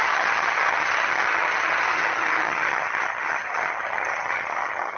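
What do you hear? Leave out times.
Audience applauding.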